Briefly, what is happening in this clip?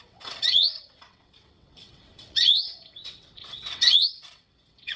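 Cucak ijo mini leafbird singing.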